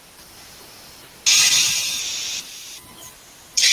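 A woman's audible breath during a paced breathing exercise: a soft, hissing exhale about one and a half seconds in that fades away over about a second, then a short, sharp intake of breath near the end.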